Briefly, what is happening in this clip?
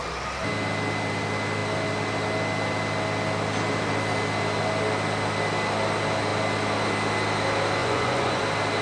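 Diesel engine of a large farm machine running steadily.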